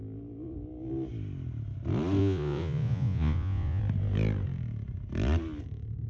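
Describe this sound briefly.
Dirt bike engine being ridden hard: it revs up and backs off over and over, its pitch climbing and dropping several times.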